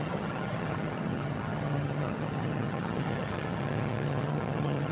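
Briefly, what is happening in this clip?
John Deere 4320 farm tractor's turbocharged six-cylinder diesel running hard under load as it drags a tractor-pull sled.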